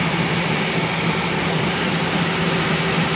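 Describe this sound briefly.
Scania N230UB single-decker bus's engine running steadily under way, heard from inside the bus.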